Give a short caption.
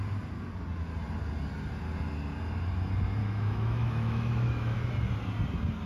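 Engines of two SUVs, a Mahindra Bolero and a Mahindra Scorpio, running as they drive slowly over sandy ground.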